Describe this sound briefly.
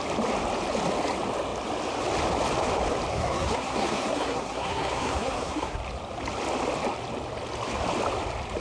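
Small waves lapping onto a beach and shallow water splashing as a man wades in and scoops water over his head. Steady wave wash that gently swells and eases, with low wind rumble on the microphone.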